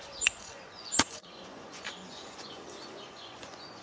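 Two sharp clicks in the first second and a half, the second louder, then a faint steady outdoor background with small birds chirping.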